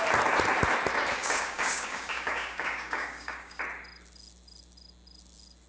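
Applause that fades away about four seconds in.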